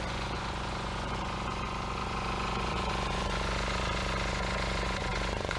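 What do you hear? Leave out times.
178F single-cylinder air-cooled diesel engine, a Yanmar clone, running steadily.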